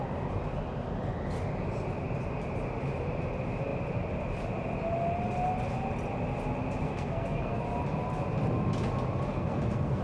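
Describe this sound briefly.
Inside a Toei 5500 series train car.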